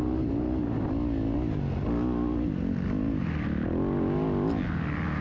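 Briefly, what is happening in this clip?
Yamaha YZ250F dirt bike's four-stroke single-cylinder engine running hard.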